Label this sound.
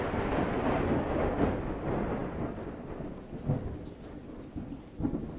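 thunder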